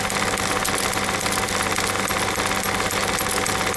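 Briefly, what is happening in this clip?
Film projector running.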